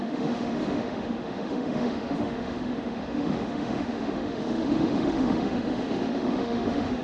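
Union Pacific freight train's autorack cars rolling past, a steady noise of steel wheels running on rail.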